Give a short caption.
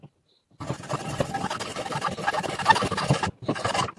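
Hacksaw cutting through a carbon fiber bicycle fork steerer tube in quick back-and-forth strokes. The first strokes are lighter.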